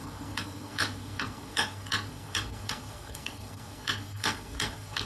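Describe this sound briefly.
Metal spoon clinking against a ceramic plate while chopping up soft roasted eggplant flesh.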